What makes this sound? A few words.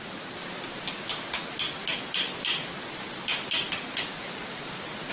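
hammer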